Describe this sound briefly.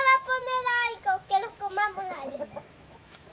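A rooster crowing.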